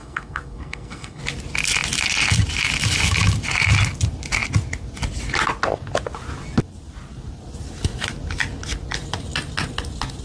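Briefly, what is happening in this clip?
Close handling sounds of makeup and craft items over glass dishes of clear slime: scattered sharp clicks and taps of caps, bottles and tubes.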